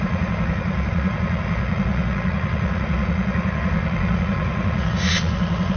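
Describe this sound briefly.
Diesel locomotive engine idling with a steady, pulsing drone.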